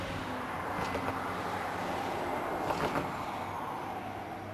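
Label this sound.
excavator engine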